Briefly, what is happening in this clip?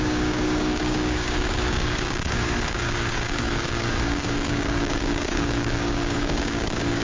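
Red Cat CT70-clone mini bike's small single-cylinder engine running under way at a steady pitch.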